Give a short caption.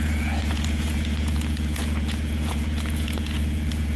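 Steady low background hum with scattered small clicks and crackles from gloved hands twisting securing wire around a resin-soaked fiberglass patch on a plastic-wrapped pipe packer.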